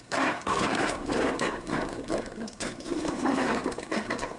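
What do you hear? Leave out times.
3D-printed plastic Hoberman sphere links being handled and pressed together, irregular small clicks and rattles as the pieces are worked into place.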